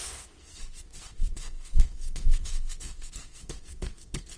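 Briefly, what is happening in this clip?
Hands kneading and squeezing damp red sand in a plastic bowl: gritty rubbing and crumbling.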